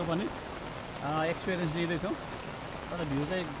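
Steady monsoon rain falling, an even hiss, with a voice over it in short stretches.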